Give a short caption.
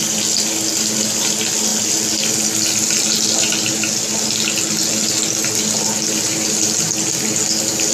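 Chopped garlic and green chillies sizzling steadily in hot desi ghee in a wok.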